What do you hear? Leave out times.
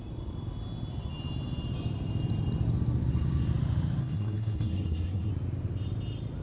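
A vehicle passing close by.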